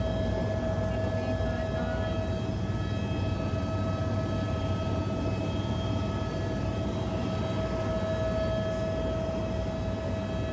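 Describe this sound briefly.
Helicopter in flight heard from inside the cabin: a loud, steady drone of rotor and engine with a constant high whine over it.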